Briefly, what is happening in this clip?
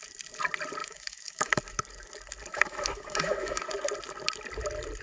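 Water sounds picked up by a camera underwater.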